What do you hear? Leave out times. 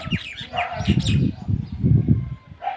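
A mix of people's voices and animal calls.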